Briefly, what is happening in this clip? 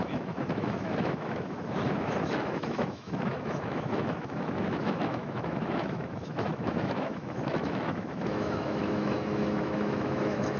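A large cruise ship's propulsion machinery humming as it manoeuvres off its berth.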